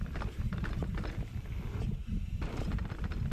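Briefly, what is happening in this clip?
Transition Relay mountain bike descending a rough dirt trail: a constant low rumble of tyres over the ground, broken by many quick clicks and knocks from the chain and frame as it runs over bumps and roots.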